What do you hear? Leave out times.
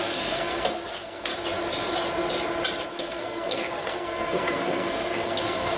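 Ginger and green chillies sizzling in oil in a wok over a gas burner, under a steady hum, with a metal ladle now and then scraping and knocking against the wok as they are sautéed.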